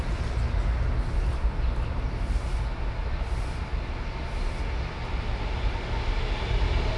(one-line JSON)
{"date": "2011-05-10 13:44:00", "description": "Diegem, Stationsstraat - Abribus / Bus Stop.", "latitude": "50.89", "longitude": "4.44", "altitude": "32", "timezone": "Europe/Brussels"}